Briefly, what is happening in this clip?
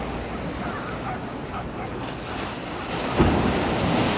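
Wind buffeting the microphone over harbour water washing against a breakwater.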